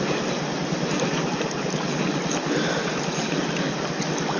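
Steady rush of shallow river water running over stones, with a few faint small ticks.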